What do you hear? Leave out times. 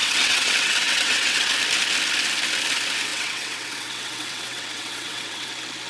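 Food processor running, grinding toasted almonds into a fine powder.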